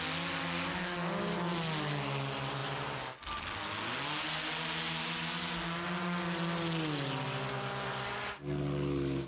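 Drag-racing snowmobile engines at full throttle down a snow track. Each run's engine note climbs quickly, holds at a steady high pitch, then drops away. The sound cuts off abruptly and restarts several times.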